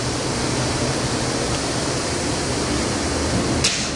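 Steady rushing background noise with a faint low hum, and a single sharp click about four seconds in.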